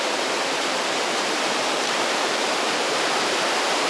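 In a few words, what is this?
stream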